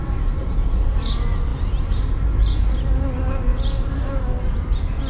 cemetery Friedhof Lilienthalstr., Berlin, bees gathering at a water container became attracted to the microphones
(Sony PCM D50, Primo EM272)